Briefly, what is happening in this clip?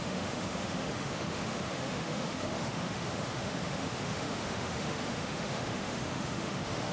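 River white water pouring over a low weir and churning through the rapids below: a loud, steady rushing roar of water.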